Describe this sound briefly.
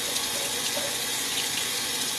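Maytag Centennial top-load washer filling its tub with water for the rinse: a steady, unbroken rush of incoming water.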